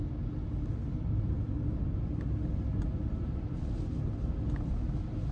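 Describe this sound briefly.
Steady low rumble of a car's engine and tyres on a rain-soaked road, heard from inside the cabin, with a few faint ticks.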